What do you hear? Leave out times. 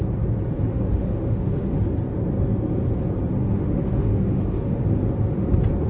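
Car driving along, a steady low rumble of engine and road noise heard from inside the cabin.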